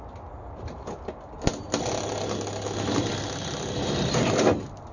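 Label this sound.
drill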